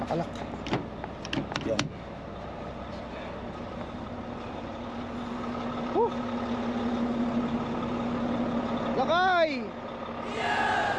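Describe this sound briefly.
Idling diesel semi-truck engines make a steady hum.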